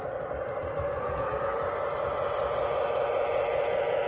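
O-gauge model train running on the layout's track, its diesel locomotive approaching and passing: a steady hum of motor and wheels on the rails that grows louder.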